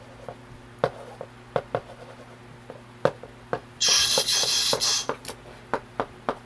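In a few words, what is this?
clicking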